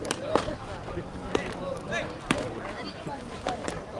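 About five sharp knocks over four seconds from soft rubber baseballs being hit and caught in a fielding drill, the loudest about half a second in and halfway through, with players' shouts between them.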